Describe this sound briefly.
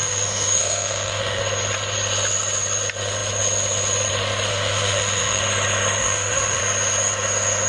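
Challenger MT865C tracked tractor's 18-litre six-cylinder Cat diesel running steadily under load while pulling a reversible plough.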